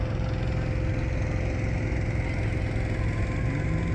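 Small engine running steadily at a constant speed, with an even hum.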